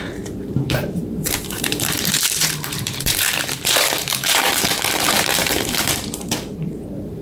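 Foil wrapper of a Wacky Packages sticker-card pack crinkling as it is torn open and pulled apart by hand: a run of crackling that starts about one and a half seconds in and dies away near the end.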